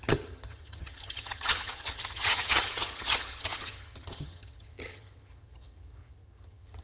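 Crinkling and rustling of trading-card packaging as cards are handled. The crinkling is busiest from about one and a half seconds in to about four seconds in, with a few sharp clicks, then settles to quieter rustling.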